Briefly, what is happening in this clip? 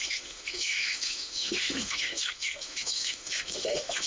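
Water running from a tap into a barber's wash sink and splashing irregularly as shampoo is rinsed out.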